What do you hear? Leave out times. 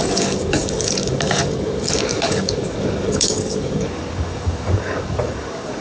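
Chopsticks working through sticky sauced instant noodles in a metal pan: wet squishing with short sharp clicks.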